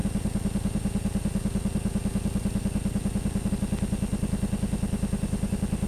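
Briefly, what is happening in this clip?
Steady low electrical hum and buzz with a faint high whine, unchanging throughout: the noise of a blank stretch of videotape after the broadcast has ended.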